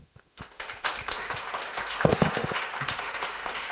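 Audience applauding at the end of a talk: a crowd's clapping that starts about a second in and carries on steadily.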